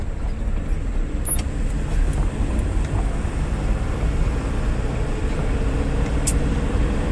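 Vehicle driving on a dirt track, heard from inside the cab: steady low engine and road rumble, with two brief light clicks.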